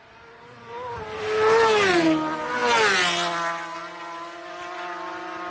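Road-racing motorcycles passing at high speed and high revs. The engine note grows louder, then its pitch drops sharply as each bike goes by: two passes about a second apart, roughly one and a half and two and a half seconds in. A fading engine note follows and cuts off abruptly near the end.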